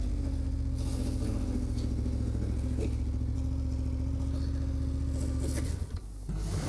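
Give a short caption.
KTM 1290 Super Adventure's V-twin engine running at a steady, even note.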